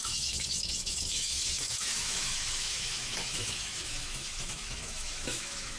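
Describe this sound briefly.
Hot ghee sizzling in a metal kadhai.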